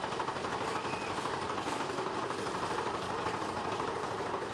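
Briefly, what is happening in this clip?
Big Thunder Mountain Railroad mine-train roller coaster running along its track at speed: a steady, dense rattle and clatter of the cars and wheels on the rails.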